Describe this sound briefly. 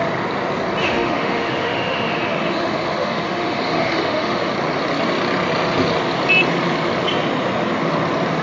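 Distant city street traffic: a steady wash of vehicle engines and road noise.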